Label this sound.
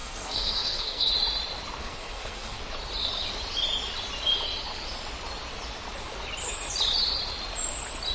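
songbird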